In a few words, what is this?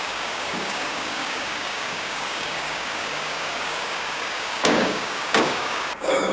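hiss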